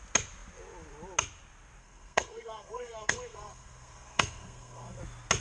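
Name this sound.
felling wedge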